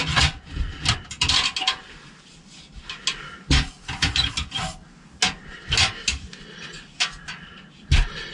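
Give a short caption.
A squirrel trap being baited and set by hand: irregular scrapes and rubs broken by sharp clicks and knocks.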